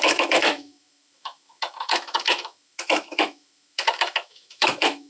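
Keys being typed on a Commodore PET keyboard: quick runs of sharp key clicks with short pauses between, a dense run at first and then shorter clusters about once a second, as rows of repeated letters and Return are entered.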